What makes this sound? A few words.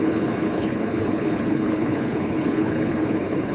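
power hammer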